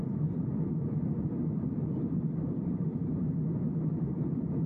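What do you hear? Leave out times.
Airbus A320 cabin noise in cruise: the steady, deep rush of jet engines and airflow heard inside the cabin at a window seat, unchanging throughout.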